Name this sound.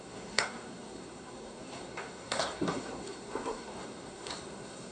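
spoon and bowl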